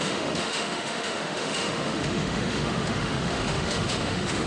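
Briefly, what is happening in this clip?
Kawasaki R160B subway train pulling out of an elevated station: its traction motors whine in rising steps as it starts.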